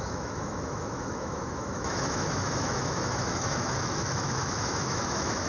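Steady outdoor background noise, a hiss-like rush with no distinct events, which jumps louder and brighter about one and a half seconds in.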